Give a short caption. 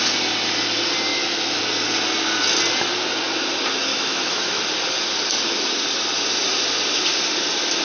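Concrete demolition rubble tipped from a hydraulic excavator's bucket into a dump truck's bed.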